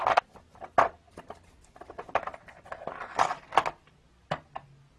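A bristle brush scrubbing small steel screws and scale parts in a plastic tray, a short fast scratching, followed by scattered light clicks and scrapes as the small metal parts are moved about in the tray.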